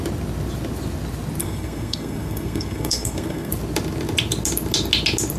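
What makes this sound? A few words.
ice bottle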